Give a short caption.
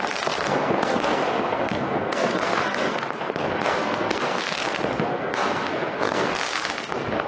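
Many fireworks going off at once: a dense crackle of pops and bangs from bursting rockets and shells, without a break.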